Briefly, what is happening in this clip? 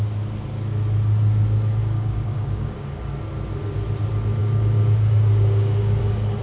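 Lawn mower engine running steadily.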